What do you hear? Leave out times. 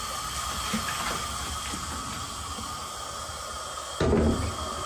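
Gas stove burner.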